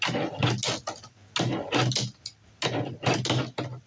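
Tech Deck fingerboard rolling across a tabletop, its wheels rumbling and the deck clacking and clattering as tricks are flicked, in three short bursts.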